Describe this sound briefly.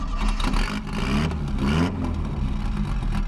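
Exhaust of a turbocharged Datsun 240Z, picked up close to the tailpipe, as the engine revs up and down several times.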